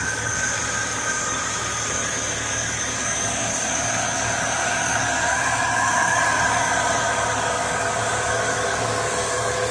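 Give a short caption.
Cadillac Series 62 V8 engine idling steadily under the open hood.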